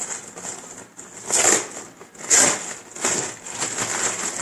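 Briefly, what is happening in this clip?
Thin clear plastic wrapping crinkling and rustling as hands handle it and pull it off a leather bag.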